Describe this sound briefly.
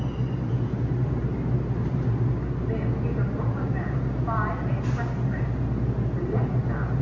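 R142-series New York City subway express train running into the station alongside the platform and slowing to a stop, with continuous wheel and motor noise and a steady low hum.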